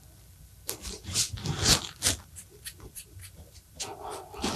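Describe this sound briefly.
Fingertips and palms rubbing styling balm together and working it into mustache hair.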